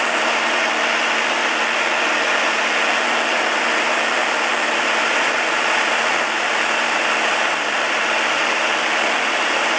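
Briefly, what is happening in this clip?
Turbocharged Van's RV-6 piston engine and propeller heard from inside the cockpit in flight: a steady drone under a constant rush of noise, unchanging throughout.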